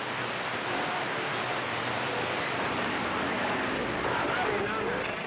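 CB radio receiver hiss between transmissions, with a faint, garbled voice coming through the static in the second half.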